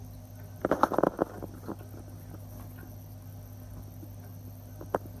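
Clicking and rattling of a clip-on phone camera lens being handled right at the phone's microphone: a quick cluster of clicks about half a second in and a single sharp click near the end, over a steady low hum.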